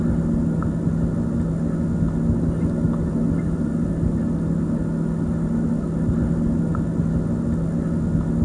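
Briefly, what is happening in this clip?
Underwater ambience in a swimming pool picked up by a submerged camera: a steady low hum with a faint hiss, without bubbles or splashes.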